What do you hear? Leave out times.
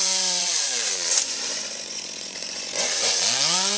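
Gasoline chainsaw, two-stroke, revved up and down again and again in short bursts as it is worked through pepper tree limbs.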